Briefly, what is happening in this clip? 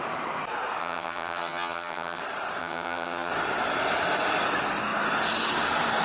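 City bus diesel engines running in street traffic.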